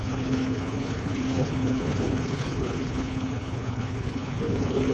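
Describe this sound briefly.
Steady drone of a bulk carrier's engine and machinery, a constant low hum, under a rushing wash of wind and heavy sea.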